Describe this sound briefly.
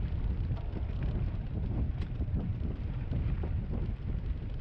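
Wind buffeting the microphone of a camera in motion, with a dense low rumble and many small knocks, typical of riding a mountain bike over rough trail.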